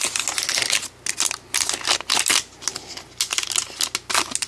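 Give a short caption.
A foil trading-card pack being torn open by hand, with the wrapper crinkling and crackling.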